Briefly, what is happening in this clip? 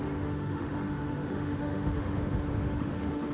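Small outboard motor running steadily, pushing an aluminum jon boat along, with a constant rush of wind and water.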